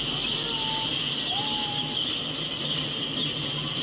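Slow freight train of intermodal well cars rolling past, a steady low rolling noise under a constant high hiss. Two faint short chirps come about one and two seconds in.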